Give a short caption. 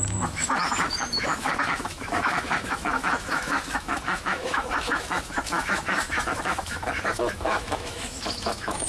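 Domestic ducks calling while being fed grain.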